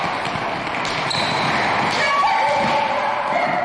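Futsal game in a sports hall: players and coaches shouting over the steady noise of the hall, with the ball thudding on the wooden floor. A drawn-out shout stands out in the second half.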